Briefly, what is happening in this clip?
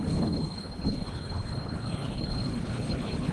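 Riding on a motorcycle through town traffic.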